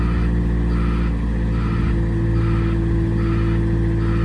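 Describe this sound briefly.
Diesel engine of a MEC 60-J articulating boom lift running steadily.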